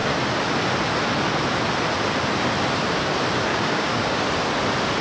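Fast-flowing floodwater rushing through a street: a loud, steady wash of water noise.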